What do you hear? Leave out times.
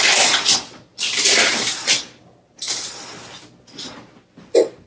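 A baking sheet and parchment paper being handled at the oven as a tray of cookies goes in: a run of short rustling and scraping noises with a few dull knocks.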